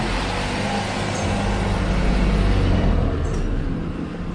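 A van passing close by from behind, its engine a low steady hum under tyre and road noise. It grows louder to a peak about two and a half seconds in, then fades as it moves on ahead.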